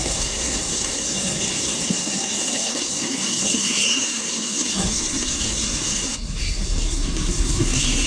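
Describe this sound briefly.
Whole floured fish pan-frying in hot oil in a covered wok: a steady sizzle.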